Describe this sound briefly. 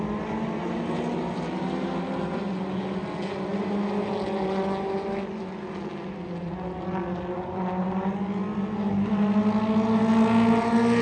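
Mini stock race cars racing around a paved oval, their engines rising and falling in pitch as they rev through the laps.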